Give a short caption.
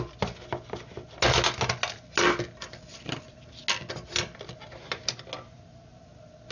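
Metal watercolor paint tin being handled and opened: a run of sharp clicks and metallic clatter.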